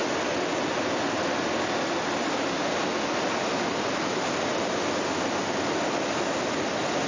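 Inside the cabin of an MV-22 Osprey in flight: its twin turboshaft engines and proprotors, with wind rushing through the open door. A loud, steady rushing noise with no change in pitch.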